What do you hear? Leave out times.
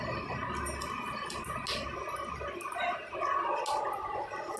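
Cat crunching dry kibble from a steel bowl.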